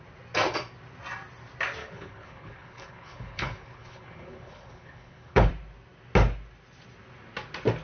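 A series of kitchen knocks and clatters off camera, irregularly spaced, with two heavier low thumps a little past the middle and a quick cluster of knocks near the end.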